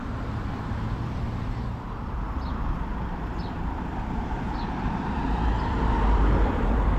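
Road traffic on a village street: cars passing with engine and tyre noise, a steady rumble that grows louder near the end.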